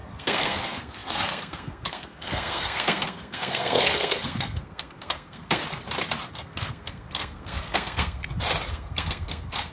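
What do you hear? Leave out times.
Rapid, irregular clicking and clattering of small hard parts.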